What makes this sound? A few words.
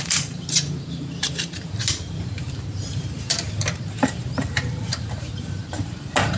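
gearbox parts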